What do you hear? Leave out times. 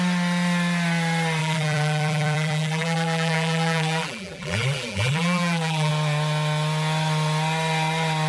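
Two-stroke chainsaw running at full throttle, cutting into a gum (eucalyptus) trunk, its engine note sagging and recovering as the chain bites.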